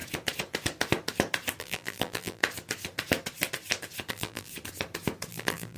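Tarot cards being shuffled by hand, a rapid run of small card clicks at about eight to ten a second.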